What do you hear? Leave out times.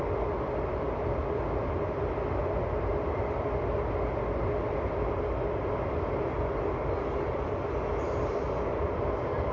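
Running noise inside a carriage of an SMRT C751B metro train travelling at a steady speed: a constant rumble of wheels on rail with a steady hum-like tone from the running gear.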